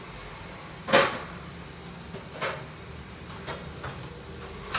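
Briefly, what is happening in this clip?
Scattered knocks and bumps, about six in all.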